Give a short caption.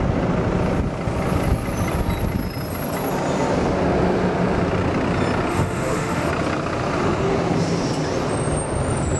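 Open-top tour bus running through city traffic, its engine and road noise heard from the upper deck.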